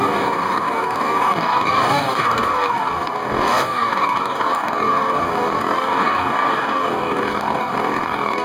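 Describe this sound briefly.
Small two-stroke petrol engine of an HPI Baja 5T 1/5-scale RC truck idling.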